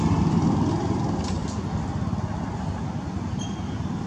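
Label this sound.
vehicle engine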